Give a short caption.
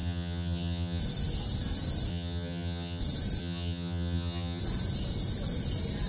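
Chorus of insects.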